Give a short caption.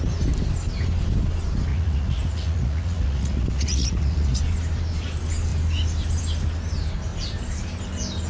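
European starlings calling while they feed: many short chirps and clicks scattered throughout.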